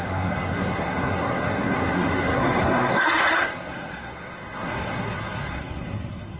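Tour bus going past close by, its engine and tyre noise rising suddenly and running loud, with one short horn blast about three and a half seconds in. A second swell of passing-vehicle noise follows and fades away near the end.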